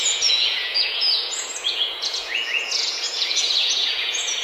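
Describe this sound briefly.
A dense chorus of many small songbirds singing at once, a constant tangle of high chirps and trills with no break.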